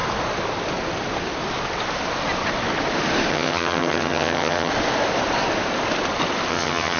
San Diego, New Taipei City - Sound of the waves
On the coast, Sound of the waves
Zoom H6 MS mic+ Rode NT4